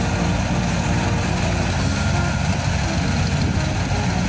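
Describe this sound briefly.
Kubota DC-70 combine harvester's diesel engine running steadily while the machine cuts rice.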